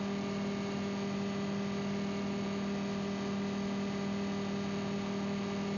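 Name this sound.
diesel engine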